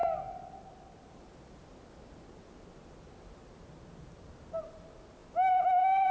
Unnamed Road, Colombier, France - tawny owl singing
Lonely Tawny owl singing in the night. The weather is cloudy, temp 8-10 C°, Gentle breeze on the treetop and on the montain slope. About 50m from me. A place with a narow valley with less noise pollution (beside airplanes!)
Recording Gear : 2 AT4021 in ORTF, Sound Device Mix pre 6. + 3db, 80hz lowcut filter
20 April 2019, 22:30